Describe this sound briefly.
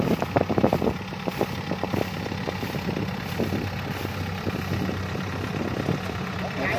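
Kubota DC-70 combine harvester's diesel engine running steadily under harvesting load.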